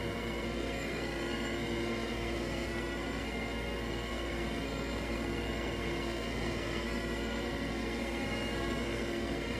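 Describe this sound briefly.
Steady machine hum with several fixed pitches over a low rumble, unchanging throughout, as from an appliance motor running.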